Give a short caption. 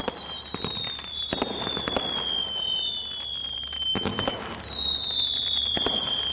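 Category 3 combination Roman candle firing a continuous barrage: a run of short whistles, each falling slightly in pitch and often two at once, over repeated bangs as the shots burst.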